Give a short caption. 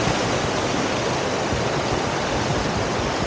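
Shallow rocky river running over small rapids: a steady rush of flowing water.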